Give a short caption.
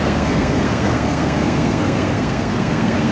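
Wheat flour mill machinery running: a steady, loud mechanical din with a low hum underneath, unchanging throughout.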